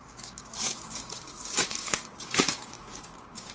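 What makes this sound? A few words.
plastic bag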